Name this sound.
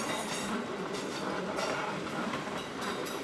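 train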